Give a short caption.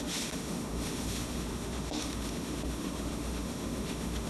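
A cloth rubbed quickly back and forth over a small guitar screw held between the fingertips, polishing its edges smooth.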